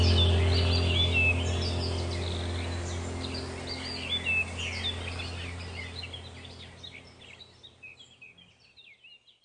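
Birdsong chirping over a low steady drone, an ambient background track fading out to silence about eight to nine seconds in.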